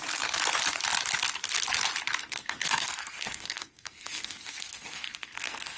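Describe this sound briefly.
Clear plastic bag crinkling as small zip-lock bags of diamond painting drills are handled and pulled out of it.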